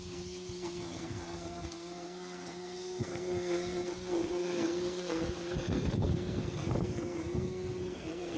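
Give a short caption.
Remote-controlled lawnmower's motor running with a steady whine that dips in pitch a few times, as when the blade takes on load, with bursts of rough clatter as it works the grass.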